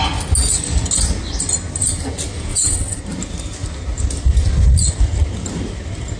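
Glass bangles clinking and jangling in short, irregular bursts as stacks of them are lifted off the table by hand, the sharpest clink about two and a half seconds in, over a low handling rumble.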